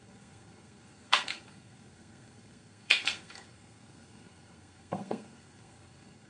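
Automatic wire stripper snapping three times as it strips the insulation off a wire: two sharp clicks about two seconds apart, then a duller double click.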